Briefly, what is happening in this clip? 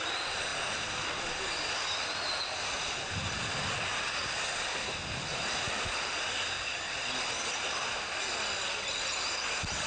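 1/8-scale electric off-road RC buggies racing on a dirt track: a steady hiss with several high, whining tones over it.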